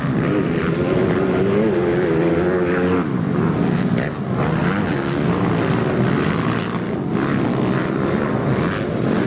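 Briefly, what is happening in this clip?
Pit bike engines revving as the bikes ride a dirt track, the pitch rising and falling over and over with throttle and gear changes, more than one bike at once.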